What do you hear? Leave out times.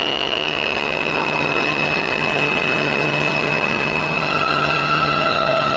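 New York City subway trains running through a station.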